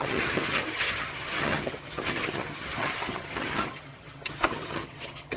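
Large vinyl inflatable sheet being lifted and shaken out, the plastic rustling in a run of noisy swishes, followed by a few short sharp taps near the end.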